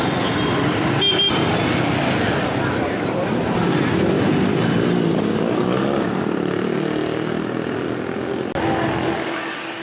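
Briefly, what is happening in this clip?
Street traffic: motorbikes passing close by.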